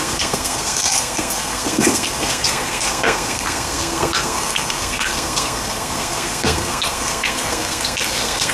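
Pork belly sizzling on a grill: a steady hiss with scattered sharp pops and clicks, a few louder ones about two, three and seven seconds in.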